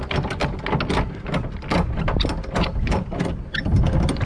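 Jayco Swift camper trailer's roof-winding mechanism cranked by hand to lower the roof, giving a rapid run of mechanical clicks and rattles, about five a second.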